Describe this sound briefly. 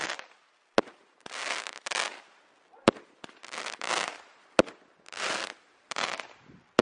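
Consumer multi-shot firework cake firing shot after shot.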